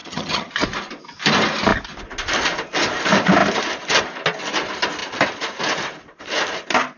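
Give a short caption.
Topsoil being shoveled onto a grate over a wheelbarrow and rubbed through it to screen out rocks: a long run of rough scraping, broken by several short pauses.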